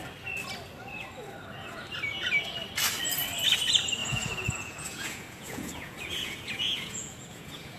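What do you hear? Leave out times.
Small birds chirping and calling.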